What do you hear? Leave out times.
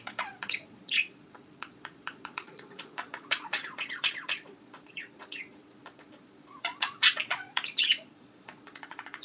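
Budgerigars chattering in quick, irregular chirps and clicks with short pauses between runs.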